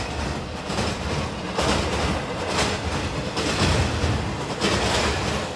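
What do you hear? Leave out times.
Cars of a CSX intermodal freight train rolling past at speed, a steady rumble of steel wheels on rail with a continual clickety-clack of wheels passing over rail joints.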